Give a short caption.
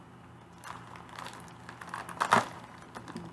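Packaging being crinkled and torn open by hand: intermittent rustling.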